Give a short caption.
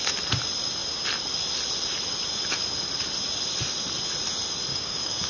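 An insect sings one steady, high-pitched note without a break.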